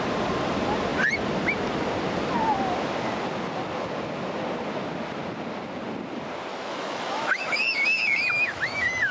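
Ocean surf breaking and washing up on a sandy beach, a steady roar of water. Near the end a short run of high, wavering calls rises over it.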